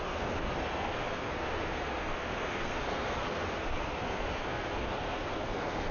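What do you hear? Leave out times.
Small Gulf of Mexico waves breaking and washing up on a sandy beach: a steady rush of surf.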